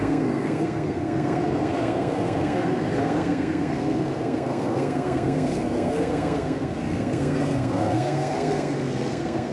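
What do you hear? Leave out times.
A pack of 360 sprint cars racing, their V8 engines running loud and continuous together, the pitch rising and falling as cars accelerate and lift through the turns.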